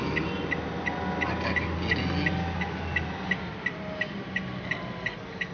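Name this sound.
turn signal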